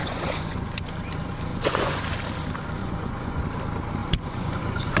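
A hooked zander splashing and thrashing at the surface beside the boat as it is brought to the landing net, with a splash just at the start and another around two seconds in, and a few sharp knocks. A steady low rumble runs underneath.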